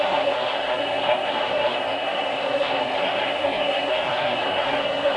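Stadium crowd cheering after a goal, heard as a steady wall of noise with a single steady tone held through it.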